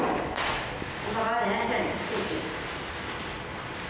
海山宮, Zhonghe Dist., New Taipei City - In the temple
In the temple, Child and mother, Traffic Sound
Sony Hi-MD MZ-RH1 +Sony ECM-MS907
16 February 2012, 18:30